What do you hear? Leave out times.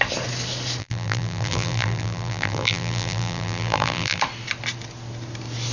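Screwdriver and small metal parts clicking, tapping and scraping as screws on the ignition parts of a Remington SL-11 chainsaw are worked, with scattered sharp clicks throughout.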